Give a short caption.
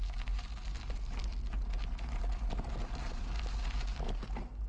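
Riding noise of an early-1970s Peugeot UJ-10 ten-speed bicycle: a steady deep wind rumble on the microphone under tyre hiss and small rattles.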